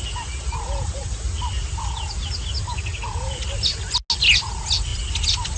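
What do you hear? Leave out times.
Wild birds calling around a waterhole.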